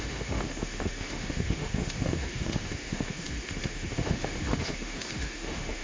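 Mountain bike rolling over a loose gravel road: tyres crunching on the stones and the bike rattling and knocking continuously over the bumps, picked up through a handlebar-mounted camera.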